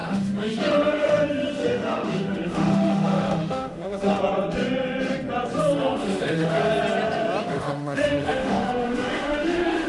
San Marzano, Taranto, Italy. Sonic memory: Tuning on IntSocialism in Southern Italy.
People fighting against the installation of one of the biggest landfill in southern italy, in a moment of rest after a big demonstration in the square, dreaming and tuning on Linternazionale socialism. The fight was supressed in the silence of local population, adding another source of probable pollution on an already compromised land.
San Marzano di San Giuseppe Taranto, Italy, January 2008